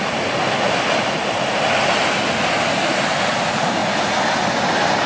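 Steamboat Geyser venting steam: a steady rushing hiss that holds at the same level throughout.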